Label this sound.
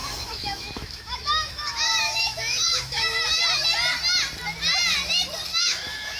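children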